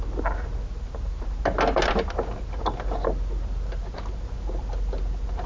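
Hands handling and tucking plastic-sheathed wiring in a car's engine bay beside the battery: rustling and light plastic clicks. The busiest, loudest flurry comes about one and a half seconds in, then scattered small clicks.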